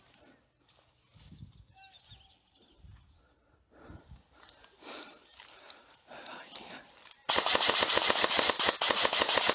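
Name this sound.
airsoft gun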